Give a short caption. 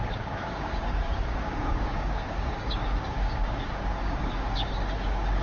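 Outdoor ambience: small birds chirping in short, scattered high notes over a steady low rumble.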